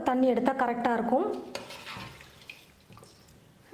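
A woman's voice, then from about halfway through a steel ladle stirring thin chicken gravy in a large stainless-steel pot, with a faint clink against the pot, fading away.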